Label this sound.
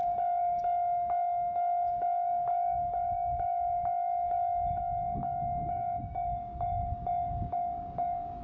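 crossing bell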